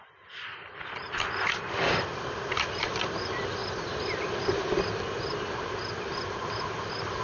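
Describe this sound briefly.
Five sharp gunshots fired at an exploding target.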